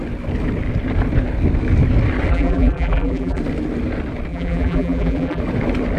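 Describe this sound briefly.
Mountain bike ridden along a singletrack trail: tyres rolling over dirt and the bike rattling, with sharper knocks over bumps, and wind rushing over the microphone.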